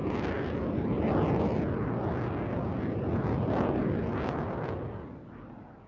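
Jet aircraft noise, a loud rushing rumble with swelling sweeps, fading out near the end.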